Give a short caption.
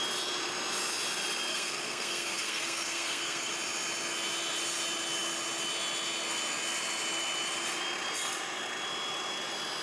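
Sirocco 8.5-inch jobsite table saw running at full speed and ripping a board, a steady high whine over motor noise that sags slightly in pitch while the blade is in the cut.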